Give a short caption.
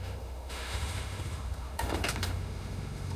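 Cutlery and plates clinking now and then as people eat, a few light scattered clicks over a low steady hum.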